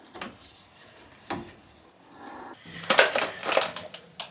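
Tools and 3D-printed plastic parts handled on a wooden workbench: scattered knocks and clicks, then a denser run of clinks, rattling and scraping from about two and a half seconds in.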